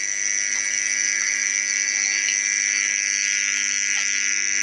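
A steady hum made of several constant tones, with a high insect drone above it, slowly growing a little louder.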